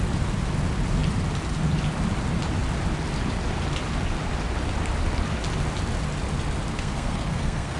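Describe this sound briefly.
Heavy rain falling steadily on paving, a street and garden foliage.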